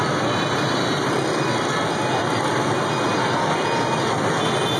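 Steady, unbroken din of heavy road traffic, mostly motorbike and scooter engines with some cars, passing through a busy intersection.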